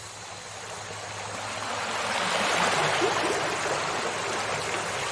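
Rushing water that swells in loudness to a peak about two and a half seconds in, then slowly fades, with a faint low steady hum beneath.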